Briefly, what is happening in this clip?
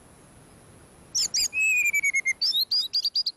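A small songbird singing loud, rapid phrases of high gliding whistles and trills.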